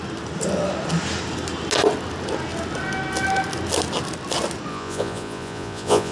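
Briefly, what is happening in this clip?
Clear plastic stretch wrap being peeled and torn off a coiled Cat6 Ethernet cable.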